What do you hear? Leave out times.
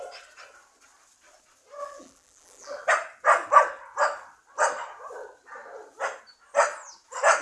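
A dog barking in quick runs of several barks, with short pauses between the runs.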